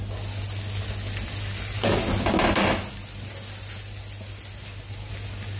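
Diced onion sizzling in hot oil and butter in a frying pan, with a louder stretch of stirring with a spatula about one and a half seconds in that lasts under a second.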